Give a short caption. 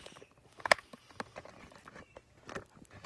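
Handling noise from a phone camera being picked up and moved: fingers rubbing and brushing over it, with a string of sharp clicks and knocks.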